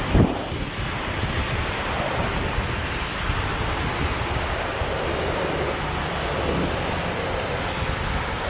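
Ocean surf breaking steadily on a rocky shore, a loud even wash, with wind buffeting the microphone. There is a short thump about half a second in.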